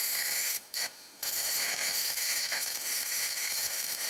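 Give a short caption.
Stick arc welding on a steel frame.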